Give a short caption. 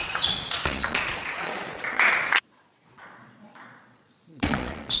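Table tennis rally in a large hall.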